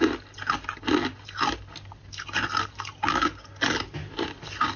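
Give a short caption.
Hard, clear ice cubes crunched between the teeth, close to the microphone.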